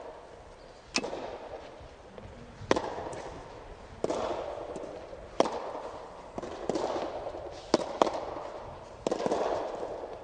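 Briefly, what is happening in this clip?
Soft tennis rally.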